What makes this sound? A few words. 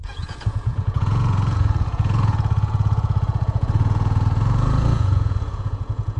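motorcycle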